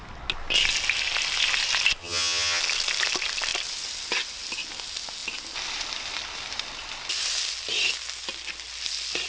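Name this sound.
frying meat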